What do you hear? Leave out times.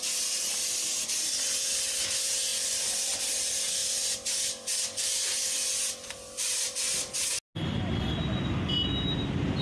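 A spray gun hisses as it sprays wood finish onto a wooden sofa frame.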